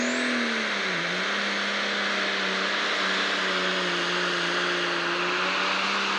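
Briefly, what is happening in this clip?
Pro stock pulling tractor's diesel engine running hard under load on a pull.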